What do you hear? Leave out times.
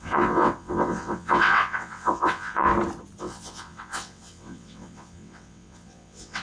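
Gloved hands working the wiring and plastic cable connectors of an electric scooter's controller.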